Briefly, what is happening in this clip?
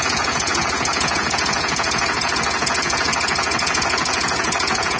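Eicher 5660 tractor's diesel engine running hard with a rapid, steady clatter, heard close up, as the mired tractor tries to drive out of deep mud.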